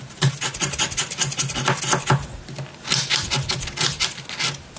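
A kitchen knife scraping shavings off a hard block of papelón (raw cane sugar) on a wooden cutting board, in quick repeated rasping strokes, several a second.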